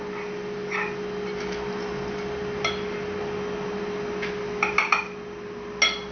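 Knife blade clinking against the bottom of a glass baking dish while a soft baked pie is cut. There are a few sharp clinks, most of them in the second half, over a steady low hum.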